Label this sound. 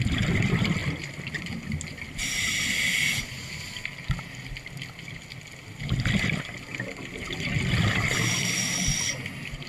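scuba regulator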